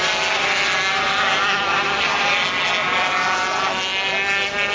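Two-stroke 250cc Grand Prix racing motorcycles running at high revs, several engine notes overlapping and rising and falling in pitch as they accelerate and change gear.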